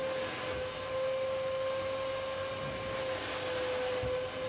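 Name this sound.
electric motor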